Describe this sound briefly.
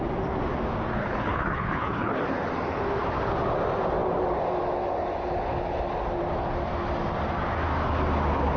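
Steady highway traffic noise from cars and heavy trucks going past, mixed with wind rush on the microphone of a moving bicycle.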